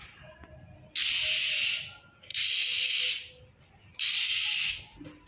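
Cucak ijo (green leafbird) giving four harsh, noisy, hiss-like calls, each just under a second long and starting abruptly, at intervals of about a second and a half.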